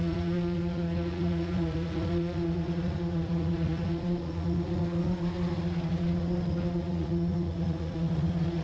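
Onboard sound of a small camera aircraft's motors and propellers, a steady hum made of a few evenly spaced tones that waver slightly as it comes down and sets down in the grass. The pitch drops near the end as the motors slow on landing.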